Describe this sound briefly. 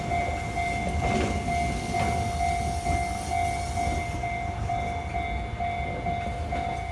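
A Japanese level-crossing alarm rings a steady tone while the Fujikyu Fuji Tozan Densha electric train rolls slowly past, its wheels clacking over the rail joints above a low rumble.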